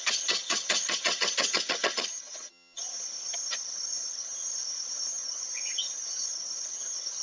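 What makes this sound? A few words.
knife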